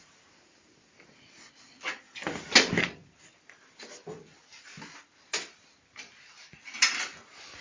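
Irregular rustling and knocking as a drowsy puppy is handled on a crinkly disposable sheet. The loudest knocks come about two and a half seconds in, with a few more scattered through the rest.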